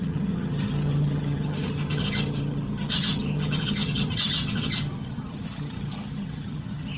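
Small caged finches chirping in short, sharp calls, with a quick run of chirps in the middle and single ones near the start and end, over a steady low hum.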